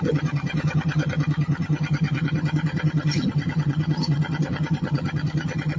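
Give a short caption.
Motor-driven outrigger boat's engine running steadily under way, a fast even chug.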